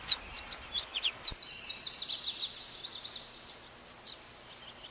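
Birds chirping in a series of quick high chirps, dropping to very faint about three and a half seconds in.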